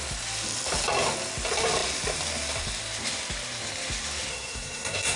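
Butter and oil sizzling steadily in a frying pan as cooked chicken breasts are lifted out with a fork. A few knocks and clinks come from the fork and the glass dish, with the loudest clatter near the end.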